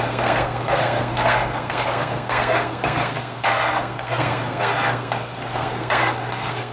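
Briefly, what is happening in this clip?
Felt-tip markers stroking over paper in irregular bursts, over a steady low hum.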